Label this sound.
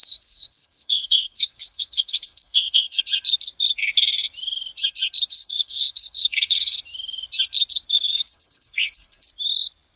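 birds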